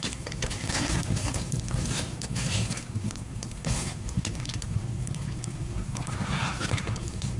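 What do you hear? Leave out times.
Wood fire burning in a small stone stove's firebox, crackling with irregular sharp pops over a low steady hum.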